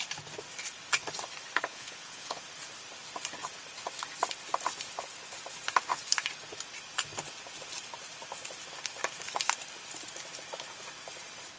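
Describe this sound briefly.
Rubber grout float scraping and tapping across marble tile as grout is worked into the joints: irregular short scrapes with many small clicks, and a few louder swishes.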